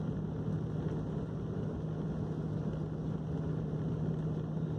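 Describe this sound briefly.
Cabin noise inside an Airbus A380-800 during lift-off and initial climb: a steady rush of engine and airflow noise at takeoff power.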